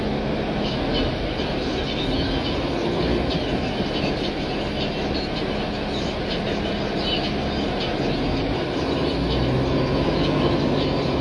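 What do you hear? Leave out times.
Cabin noise inside a NABI 416 transit bus: a steady engine and running noise with a low hum.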